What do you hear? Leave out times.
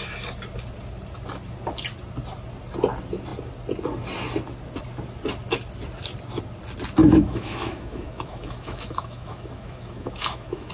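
A person chewing and biting food by mouth, with many small wet clicks and soft crunches at an uneven pace.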